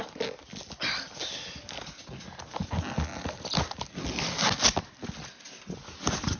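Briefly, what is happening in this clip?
Cardboard box being handled and opened by hand: irregular rustling, scraping and knocking of the cardboard, mixed with bumps from the phone being moved about.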